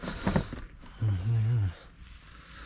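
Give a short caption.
Blue plastic crate of blueberries pushed into a car boot.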